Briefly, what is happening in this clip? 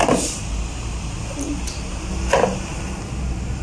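Pink plastic dispenser dial of a Capsule Chix gumball-machine-style toy box being turned by hand, giving irregular clicks and knocks as it works the capsule ball loose.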